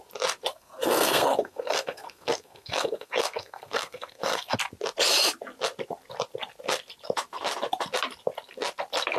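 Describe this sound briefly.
Mouth eating sounds: crunching and chewing of aged kimchi in many irregular small clicks, with a few louder, longer wet slurps of soup from a wooden spoon.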